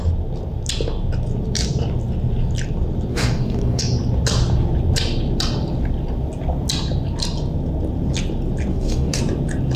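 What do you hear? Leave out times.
Close-miked eating of boiled shrimp: chewing and crunching, with many short sharp clicks and cracks as the shells are peeled and bitten.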